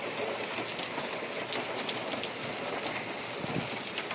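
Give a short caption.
Thunderstorm rain falling steadily, with sharp ticks from drops landing close by.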